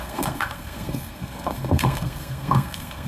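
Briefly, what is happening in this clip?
Short, irregular plastic clicks and rubbing from an adjustable bed base's handheld remote controller being handled as a battery is fitted into it and its battery compartment is worked.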